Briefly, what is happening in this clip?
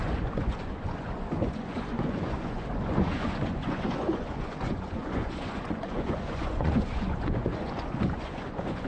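Wind buffeting the microphone over choppy sea, with water slapping and splashing against the kayak's bow as it is paddled.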